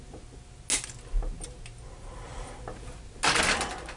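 Hobby nippers (sprue cutters) snipping a part off a plastic model-kit runner: one sharp, loud snap about a second in. A second, longer, scratchier sound follows near the end.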